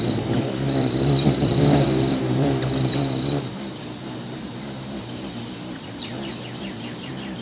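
Ruby-throated hummingbirds' wings humming as they hover at a feeder, a low buzz that fades back about three and a half seconds in. Near the end comes a quick run of short high chirps.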